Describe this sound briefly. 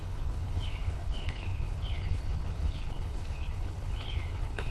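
Wind buffeting the microphone with a low, uneven rumble.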